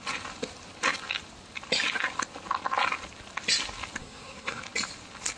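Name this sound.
footsteps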